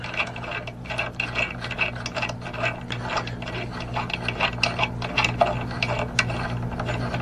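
Light, irregular metallic clicks and taps of small steel parts being handled: nuts, washers and a flat spring-cap plate set down over the kingpin studs on a Dana 60 steering knuckle.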